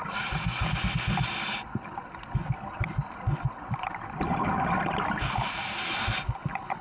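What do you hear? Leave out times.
Scuba diver breathing through a regulator underwater.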